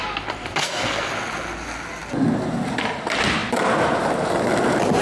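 Skateboard on concrete: a sharp clack of the board about a second in, then wheels rolling across the ground with several more clacks of the board hitting the concrete.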